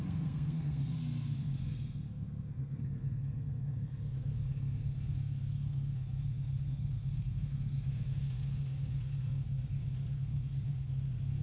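Motorcycle engine running at a steady low note as the bike moves slowly, over a haze of wind noise on the camera's microphone. It opens with a sudden burst of revs whose pitch falls back within about a second.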